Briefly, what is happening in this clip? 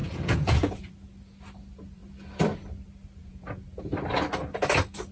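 Knocks and scraping from hands-on work, tools and parts being handled: about five separate knocks.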